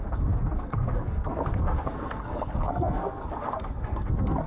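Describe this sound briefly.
Water splashing and rushing against the hull of a one-person outrigger canoe as it is paddled at sea. The paddle blade dips and pulls through the water, and the sound swells and dips with the strokes.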